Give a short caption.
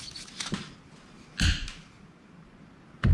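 Torque wrench on the cylinder head bolts of a 168F small diesel, tightening them in stages in a crisscross pattern.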